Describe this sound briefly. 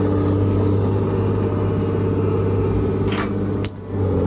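Nissan Sentra engine running steadily with an even hum.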